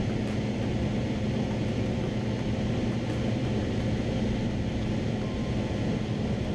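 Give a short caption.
Cessna 172's piston engine and propeller running steadily in cruise flight, a constant drone heard from inside the cabin.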